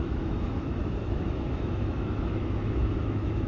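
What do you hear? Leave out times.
Boeing 747-8 freighter's four GEnx turbofans running at taxi power.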